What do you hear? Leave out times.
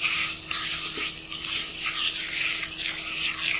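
Silicone spatula mashing and mixing granulated sugar into butter in a glass bowl: gritty scraping and rubbing strokes.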